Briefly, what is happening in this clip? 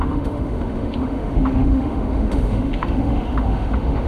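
Mountain bike riding along a paved path: steady low rumble of tyres and wind on the handlebar microphone.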